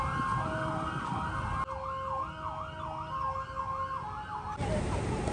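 Emergency vehicle siren in city traffic, wailing rapidly up and down at about two sweeps a second. It cuts off near the end, leaving general traffic noise.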